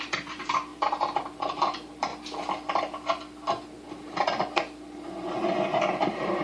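Ice fragments clinking and knocking irregularly against a GoPro's waterproof housing as it goes into icy slush water. A steady low hum runs under the clinks and stops about four and a half seconds in.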